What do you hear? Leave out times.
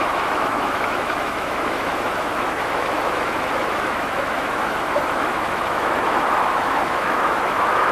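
A steady rushing noise that swells briefly a few times.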